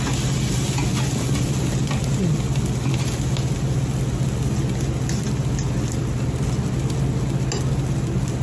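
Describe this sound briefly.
Yellowtail fish sizzling on an electric grill, with a few sharp clinks and scrapes of a metal spatula and tongs against the wire grate as the skin that has stuck to it is prised loose.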